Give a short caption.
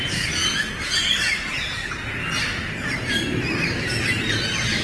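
Small birds chirping and twittering in quick repeated calls throughout.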